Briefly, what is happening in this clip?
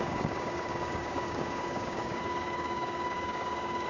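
Steady aircraft engine and airflow noise with a constant high whine, heard from aboard the filming aircraft.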